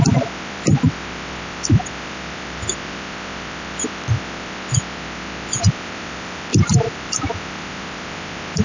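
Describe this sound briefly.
Computer mouse and keyboard clicking: short, sharp clicks at irregular intervals, some in quick pairs, over a faint steady hiss.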